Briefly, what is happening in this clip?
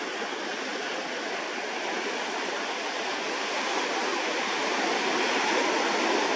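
Steady rushing of breaking surf and foaming wash.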